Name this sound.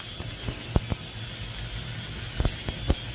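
welding arc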